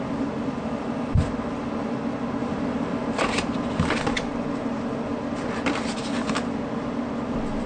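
Cardboard packaging and paper card sleeves being handled: a soft thump about a second in, then several short papery taps and rustles as cards are slid out of the box, over a steady low hum.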